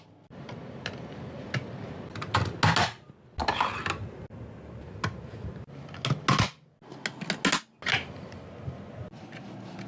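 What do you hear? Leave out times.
Plastic vegetable chopper with a hinged lid and grid blade.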